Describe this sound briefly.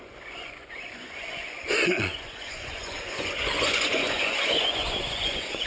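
Radio-controlled short-course trucks racing on a dirt track: a wavering motor whine that rises and falls with the throttle, over the noise of the tires on dirt.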